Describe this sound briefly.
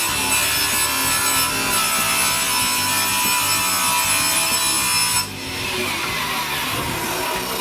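Table saw ripping long strips of laminate board: the spinning blade gives a steady high whine under the rasping noise of the cut.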